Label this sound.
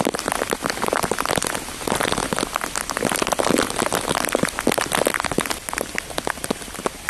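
rain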